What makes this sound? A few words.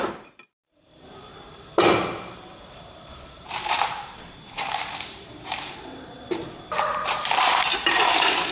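torch and bowl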